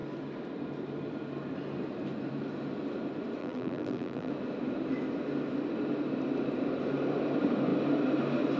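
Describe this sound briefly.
A city tram passing close by.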